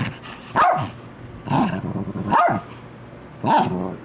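An old small dog barking in play, five short sharp barks about a second apart.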